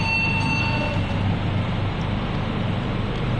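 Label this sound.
hum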